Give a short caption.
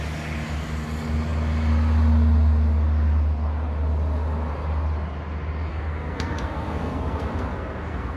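Road traffic: cars passing one after another on a paved road, each rising and fading with tyre and engine noise.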